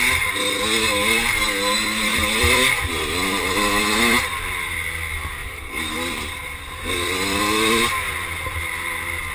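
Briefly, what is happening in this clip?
Kawasaki KX dirt bike engine revving up and dropping back over and over as the throttle is worked.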